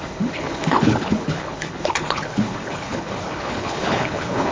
Soundscapes > Nature
Cave by the sea atmosphere
Atmospheric sounds from a cave by the Mediterranean Sea. Some gulping sounds can be heard as the water level rises and falls when it hits the rocks. Some faint bird sounds in the background.
day, atmosphere, exterior, sea, cave, sounds, gulping, atmos, ambience